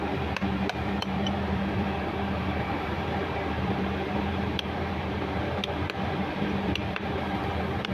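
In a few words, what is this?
drift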